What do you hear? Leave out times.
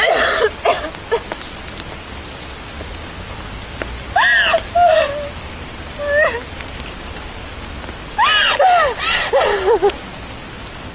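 A young woman sobbing and whimpering in several short, broken bursts of gasping cries. Faint bird chirps can be heard in the quieter gaps between.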